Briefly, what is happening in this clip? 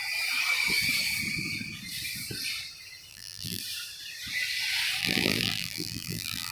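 Electric 1/8-scale RC buggies racing: their brushless motors whine at a high pitch as the cars pass, over a hiss, with irregular low thumps.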